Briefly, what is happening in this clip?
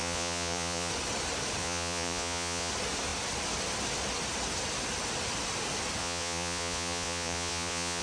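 Heavy summer rain pouring down in a steady, even hiss.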